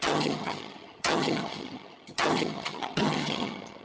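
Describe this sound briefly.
Rifle gunfire on a range firing line from more than one shooter: sharp single shots at irregular intervals, some in quick runs and some louder than others, each with an echoing tail.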